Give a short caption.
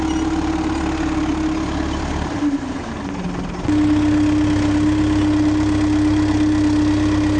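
Old diesel tractor engine running steadily under load as it pulls a disc implement through rice stubble.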